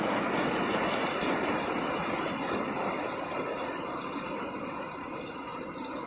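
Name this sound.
rain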